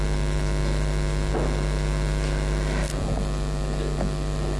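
Steady electrical mains hum in the sound system, with two faint clicks, one about a second in and one about two and a half seconds in.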